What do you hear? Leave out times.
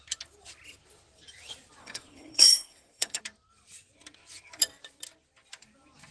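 Metal tools and parts clicking and clinking against the crown wheel and differential housing of a tractor rear axle as they are worked by hand. The taps are irregular.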